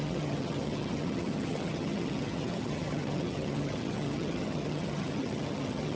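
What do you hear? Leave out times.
A steady mechanical hum: several low steady tones over an even hiss, unchanging throughout, like a motor-driven machine running.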